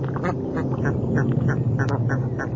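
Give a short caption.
Egyptian geese and their goslings calling close up: short honks in groups of three early on.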